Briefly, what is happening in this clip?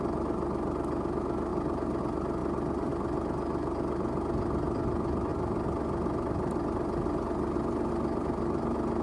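An engine running steadily at constant speed, a low hum with several even tones that neither rises nor falls.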